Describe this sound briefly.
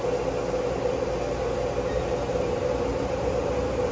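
CNC vertical machining center running with its spindle turning a 4 mm end mill at 500 rpm, a steady machine hum, while the head is jogged down in Z by handwheel to touch off on the workpiece.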